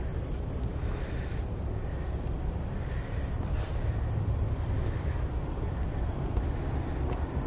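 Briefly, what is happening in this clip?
Evening insects, crickets among them: a steady high-pitched whine with a rapidly pulsing trill beneath it, over a low rumble.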